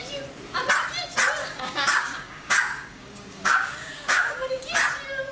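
A dog barking about seven times in a row, sharp loud barks roughly every two thirds of a second.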